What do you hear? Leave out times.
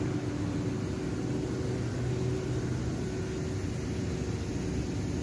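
CompAir L132RS rotary screw air compressor running: a loud, steady machine noise with an even low hum that does not change.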